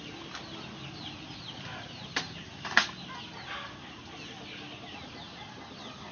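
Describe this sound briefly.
Aluminium steamer tiers knocking and clanking as they are stacked on a pot of boiling water.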